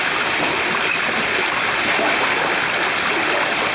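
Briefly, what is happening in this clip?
Steady rushing of a canyon stream's flowing water.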